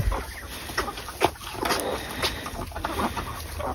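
Newborn piglets making short, faint squeaks and grunts while suckling from the sow, with a dull thump right at the start.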